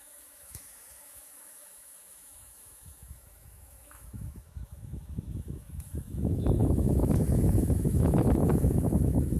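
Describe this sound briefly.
Honeybees flying around a swarm bait hive, a faint steady buzzing hum.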